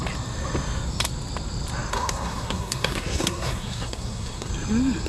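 Crickets chirping steadily in the background, over a low steady rumble. Scattered light clicks of a spoon against a metal pot come through as food is eaten, and a brief hummed 'mm' of a voice is heard near the end.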